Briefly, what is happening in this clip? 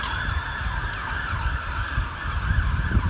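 Two Scania P280 fire engines' sirens, rapidly switching through quick yelping sweeps, with two slower wails that rise and fall. Low rumbling thumps hit the microphone several times.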